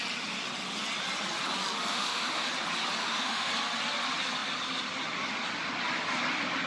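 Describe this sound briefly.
A field of midget race cars running flat out around a dirt oval. Several engines overlap in a continuous loud drone, their pitch rising and falling as the cars pass and back off through the turns.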